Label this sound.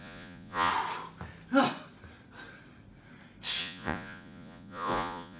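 breathing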